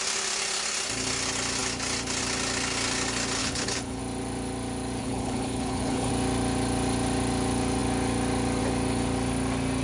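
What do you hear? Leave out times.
Machinery running steadily: a motor's drone with a rough, rattling hiss over it. The hiss cuts in and out abruptly a few times.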